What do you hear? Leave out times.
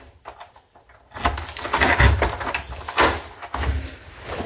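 Keys jangling and a door being handled.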